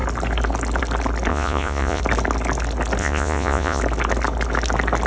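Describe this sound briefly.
Thin fish curry simmering in a pot: a steady, dense bubbling with many small pops.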